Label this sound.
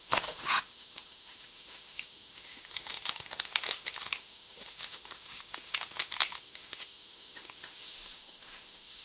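candy wrapper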